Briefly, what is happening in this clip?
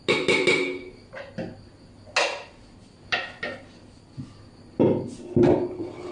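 Metal spoon scraping and knocking against the stainless steel drum of a wet grinder as dosa batter is scraped out into a steel bowl: a string of irregular clinks and scrapes.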